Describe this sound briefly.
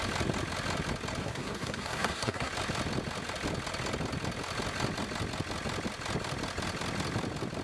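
Ford 7.3 Powerstroke V8 turbodiesel idling with its diesel knock, while its injectors are switched off one at a time with push-button switches. This is a cylinder-by-cylinder contribution test to find a weak or misfiring cylinder.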